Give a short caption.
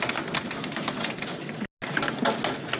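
Golf-ball-size hail coming down hard: a dense, irregular clatter of hailstone impacts over a steady hiss of rain.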